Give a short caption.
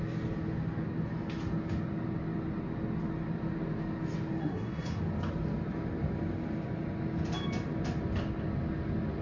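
Otis hydraulic elevator ride.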